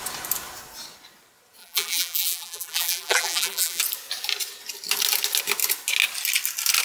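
Quick clicks, taps and small rattles of a plastic laptop bottom case being handled on a desk. They start about one and a half seconds in and come thickest in the second half.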